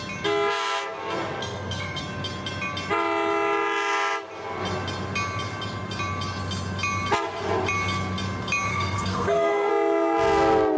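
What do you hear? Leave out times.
Mechanical railroad-crossing bell ringing with rapid, steady strikes.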